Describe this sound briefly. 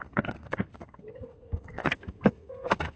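Irregular knocks, thumps and wind buffeting while riding an electric unicycle over a dirt road, with a faint steady hum underneath.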